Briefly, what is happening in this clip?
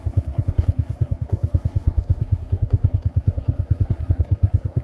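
Small single-cylinder engine of a Honda step-through motorcycle running with a fast, steady low pulse.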